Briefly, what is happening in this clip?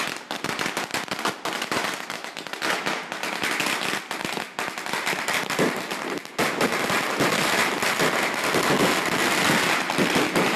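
Firecrackers and fireworks going off without pause.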